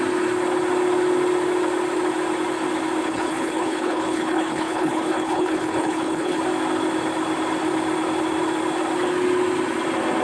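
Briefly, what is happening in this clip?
Milling machine spindle running with a constant motor tone while a 5 mm tapping drill is hand-fed through clamped metal parts, cutting chips. Small swells in the noise come and go as the drill bites.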